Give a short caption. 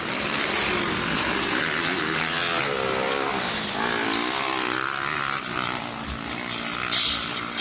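Several motocross bikes' engines racing on a dirt track, the pitch rising and falling as the riders rev, shift and back off through the corners.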